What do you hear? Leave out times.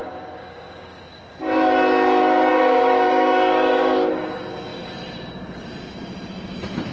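Horn of a Norfolk Southern GE ES44AC locomotive leading a train of empty crude-oil tank cars: a short blast.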